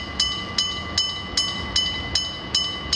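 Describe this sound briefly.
Electric-bell level crossing signal ringing steadily.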